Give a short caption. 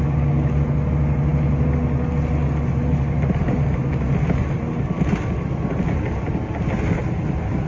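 Bus engine and tyre rumble heard from inside the moving bus.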